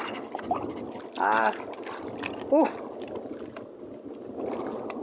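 Water lapping around a small fishing boat, with a little wind on the microphone, while a fish is hauled up on a handline. Two short vocal exclamations from the fisherman come about one and a half and three seconds in, the second one loud and brief.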